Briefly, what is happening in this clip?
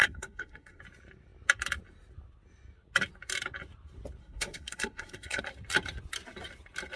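Hand socket ratchet clicking in short, irregular runs, with metal tool clinks, as a 10 mm bolt on the horn mounting is worked loose.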